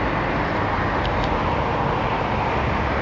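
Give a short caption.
Steady outdoor background noise: an even hiss with a low rumble underneath, without any distinct bird calls.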